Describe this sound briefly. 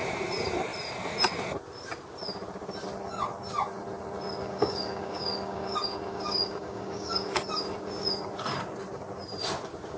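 Nikon P500 camera's zoom motor running.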